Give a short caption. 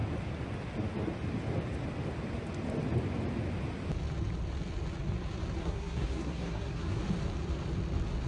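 Heavy rainstorm: a steady rush of rain and water.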